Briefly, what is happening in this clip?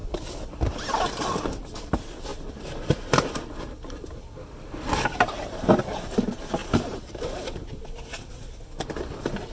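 Cardboard product boxes being handled and opened by hand: scattered clicks, scrapes and rustles of cardboard and packaging.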